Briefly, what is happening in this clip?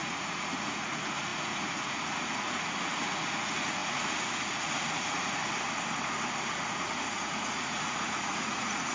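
Combine harvester and farm tractor with grain cart running in a corn field, a steady machine noise that grows louder as they come closer.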